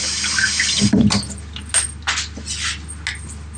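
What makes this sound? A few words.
water tap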